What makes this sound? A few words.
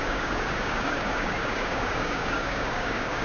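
water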